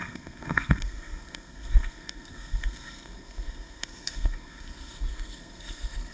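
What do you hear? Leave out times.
Footsteps crunching and shuffling through dry fallen leaves and brush, with irregular low thumps from the camera being carried on the walk. It begins with a brief loud rustle of handling.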